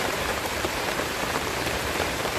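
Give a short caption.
Heavy rain falling steadily on a banana plant's leaves and fruit, an even hiss of drops with no let-up.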